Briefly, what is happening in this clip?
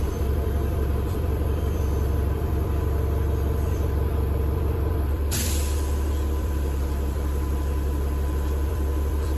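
Cummins ISL9 diesel engine of a New Flyer Xcelsior XD40 city bus, heard from on board, droning steadily at low pitch.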